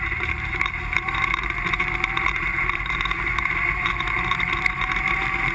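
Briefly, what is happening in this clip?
ATV engine running as the quad pulls away and rides along a dirt trail.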